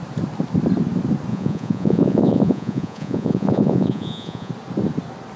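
Gusts of wind buffeting the microphone, strongest in the middle and dying down near the end.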